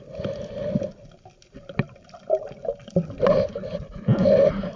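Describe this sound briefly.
Underwater sound of a spearfisher handling a speared fish: bubbly, gurgling water movement broken by a few sharp knocks, muffled as heard through a camera's waterproof housing.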